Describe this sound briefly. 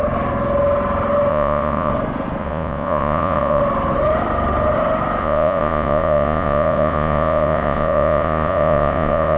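Small motorboat's engine running steadily at speed, a constant droning whine over the rush of water and wind.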